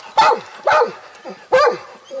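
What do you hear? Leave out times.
Dogs barking at play.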